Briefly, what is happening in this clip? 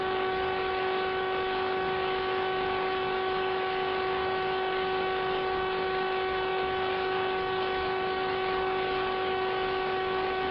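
Steady electrical hum: several fixed tones over a hiss, unchanged throughout. It does not follow the aircraft's motor, which goes from idle to about 15 A with no change in the sound, so this is interference picked up on the FPV video link's audio channel.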